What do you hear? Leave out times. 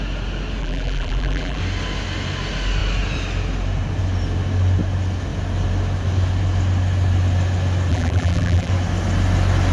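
Grand Central Class 180 diesel multiple unit passing slowly close by.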